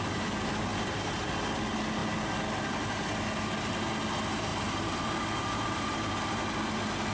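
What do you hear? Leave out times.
Tractor engines and a trailed forage harvester running steadily while chopping maize and blowing it into a trailer alongside, an even, unbroken machine noise with a constant engine hum.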